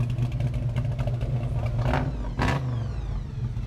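Supercharged engine with a large top-mounted blower idling with a steady low rumble and blipped: a short rev about two seconds in, then a sharper one, after which the supercharger's whine falls away.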